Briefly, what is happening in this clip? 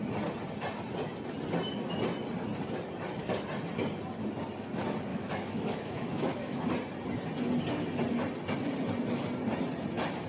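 Passenger train coaches running past on the track, a steady rumble with a fast, uneven clatter of wheels clicking over rail joints.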